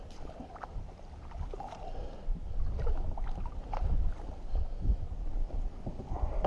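Strong wind buffeting the microphone in a steady low rumble, with water sloshing and splashing as a landing net is dipped into the lake and a trout is released from it.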